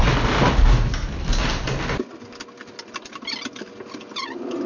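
Packing material being pulled out of a 3D printer's build chamber: rustling, scraping and crinkling of cardboard, plastic and tape. A low rumble cuts off suddenly about halfway through, leaving a dense crackle of small crinkly ticks.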